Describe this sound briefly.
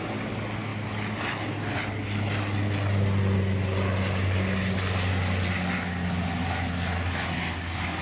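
Twin-turboprop military transport aircraft flying low overhead on landing approach: a steady propeller drone over a low engine hum.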